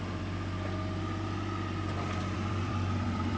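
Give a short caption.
Komatsu PC50UU mini excavator's diesel engine running as the machine travels on its tracks.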